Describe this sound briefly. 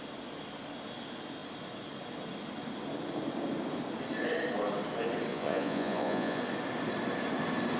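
Northern Class 195 diesel multiple unit pulling into a platform.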